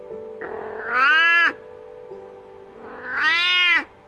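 Domestic cat meowing twice, each meow about a second long, rising and then falling in pitch.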